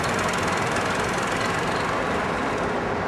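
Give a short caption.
Steady city traffic noise, a continuous rumble and hiss.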